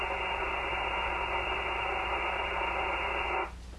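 Scratchy, hissy FM signal from the local 2-metre repeater coming back through the Elecraft KX3's speaker after a transmission, the sign that the low-power rig is hitting the repeater. The hiss is steady, cuts off sharply about three and a half seconds in, and is followed by a short burst of hiss near the end.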